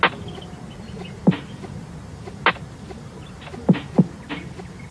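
Hand claps in a slow beat: about six sharp claps, roughly one a second, with a quick pair of claps about two-thirds of the way through.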